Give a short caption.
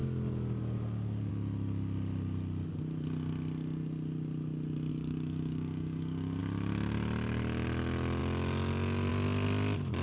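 Motorcycle engine at track speed, recorded on board with wind rush.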